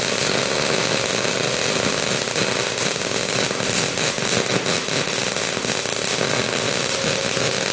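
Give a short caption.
MIG (gas metal arc) welding arc with shielding gas running a bead along a plate.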